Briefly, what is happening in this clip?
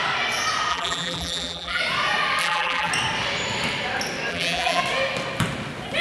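Basketball dribbling and bouncing on a hardwood gym floor, with players' and spectators' voices and calls echoing in the large gym.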